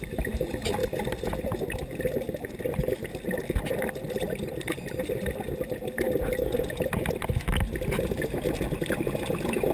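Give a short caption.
Scuba breathing heard underwater.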